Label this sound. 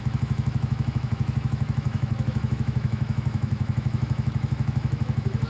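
motorcycle engine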